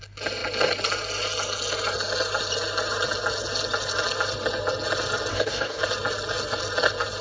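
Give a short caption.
Audio from a tape played back on a repaired Sony BVW-35 Betacam recorder, heard through a small old Sony TV monitor's speaker: a steady run of sustained tones with no speech, under a constant low hum.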